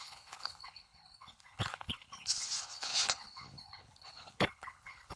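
Rural outdoor ambience: hens clucking and small birds chirping, with a brief noisy rush about two and a half seconds in.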